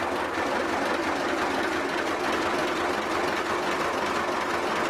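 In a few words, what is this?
boat engine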